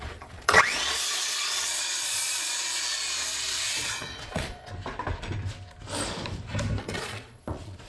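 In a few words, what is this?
circular saw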